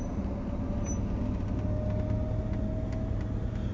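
Car engine and road noise heard from inside a moving car's cabin. It is a steady low rumble with a faint tone that rises slightly in pitch as the car drives along.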